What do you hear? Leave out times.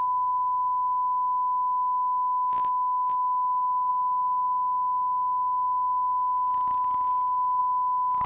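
Steady 1 kHz sine test tone recorded on a VHS tape, one unchanging pitch.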